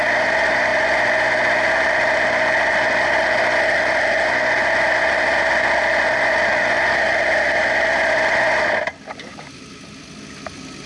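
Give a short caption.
Motorcycle engine running steadily and loud.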